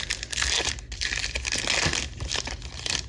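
Foil wrapper of a baseball card pack crinkling as it is torn open by hand: a dense run of small crackles.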